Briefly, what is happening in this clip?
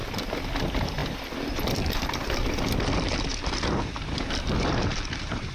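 Mountain bike riding fast over rock and dirt single track, with tyres rolling and the bike clattering over bumps in many sharp knocks and rattles, under steady wind noise on the microphone.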